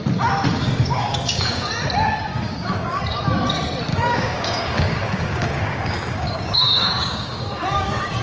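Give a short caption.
Basketball game in a gym: the ball bouncing on the hardwood court and players' voices echoing through the hall.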